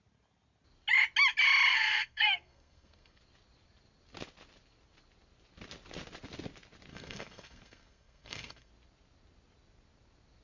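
A junglefowl rooster crows once, about a second in, a short crow of about a second and a half. Fainter rustling noises follow over the next few seconds.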